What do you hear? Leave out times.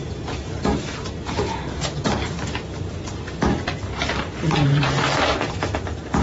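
Scattered small clicks and knocks of objects being handled in a quiet small room.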